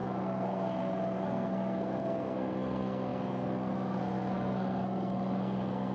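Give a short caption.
Crew boat's Detroit Diesel engines running steadily at low speed, an even drone with a strong low hum.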